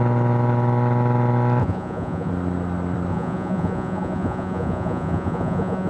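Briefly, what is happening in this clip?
Wag-Aero light aircraft's piston engine and propeller during the pre-takeoff run-up: running steadily at low rpm.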